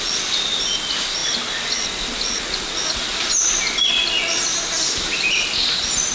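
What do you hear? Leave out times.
Forest ambience: assorted bird chirps and short calls over a thin, steady high whine, with a couple of sharper louder calls.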